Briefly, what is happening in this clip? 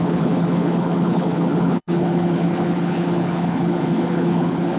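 Steady machine hum of shop equipment with a low droning tone.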